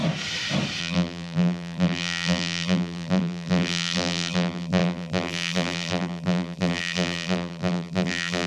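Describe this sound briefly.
Steam locomotive.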